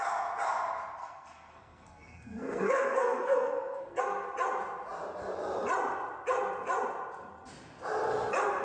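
Dogs in a shelter kennel barking over and over, with a short lull about one and a half seconds in.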